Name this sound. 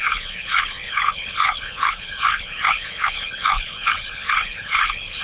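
mouse wheel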